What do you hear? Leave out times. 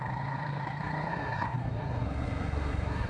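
Royal Enfield Bullet 350's single-cylinder engine running steadily as the motorcycle rides along in highway traffic.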